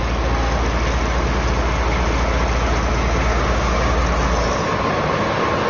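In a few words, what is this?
diesel locomotive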